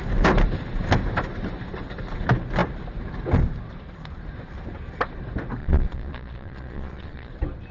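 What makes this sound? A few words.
storm wind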